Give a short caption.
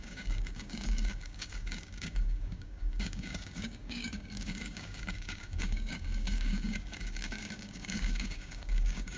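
Red plastic cap of a glass maple syrup bottle being fiddled with, opened and closed: irregular small clicks, scrapes and scratchy plastic-on-glass noises, with low handling bumps.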